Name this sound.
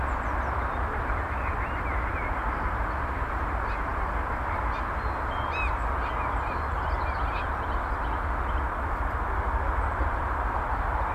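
birds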